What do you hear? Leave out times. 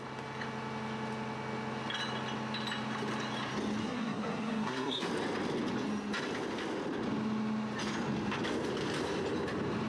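Rear-load garbage truck's engine idling.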